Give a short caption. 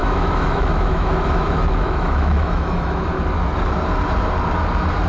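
Train rolling along, a steady heavy rumble with wind buffeting the microphone on the open caboose platform.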